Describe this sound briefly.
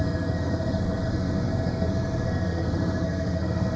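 Steady hum with a few held whining tones, the cabin noise of a news helicopter picked up by the reporter's open microphone.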